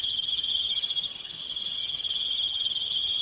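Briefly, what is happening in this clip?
Chorus of trilling insects, a steady high-pitched buzz in several layered pitches that shifts abruptly in places.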